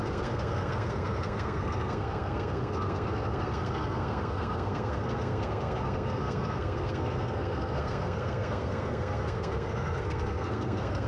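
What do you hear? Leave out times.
Bizon Z056 combine harvester running steadily while harvesting triticale: the engine and threshing machinery together make a loud, constant mechanical noise with a deep engine hum underneath.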